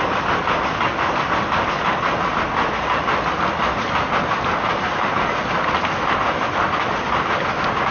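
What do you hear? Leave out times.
Paniyaram frying in oil in a multi-mould pan over an open wood fire, a steady sizzling with dense fine crackling.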